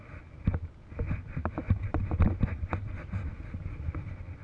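Baitcasting reel being cranked and handled close to the microphone: a string of irregular clicks and knocks, thickest through the middle, over a steady low rumble.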